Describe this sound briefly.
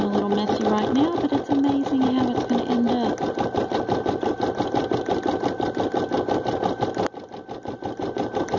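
Baby Lock Ellure Plus embroidery machine stitching steadily at speed: a fast, even needle rhythm with a steady whine.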